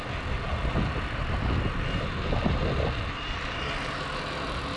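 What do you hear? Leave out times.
Wind buffeting the camera's microphone as a bicycle rides along a road: a steady low rumble that swells and eases, with no clear tones.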